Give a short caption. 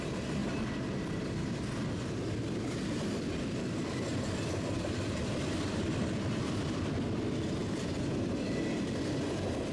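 Double-stack intermodal freight cars rolling past at speed: a steady rumble of steel wheels on rail.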